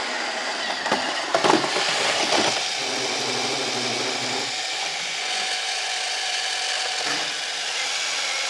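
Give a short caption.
iRobot Roomba robotic vacuum running: a steady whir of its vacuum motor and brushes with a high whine, broken by several sharp knocks as it bumps against a low metal furniture frame.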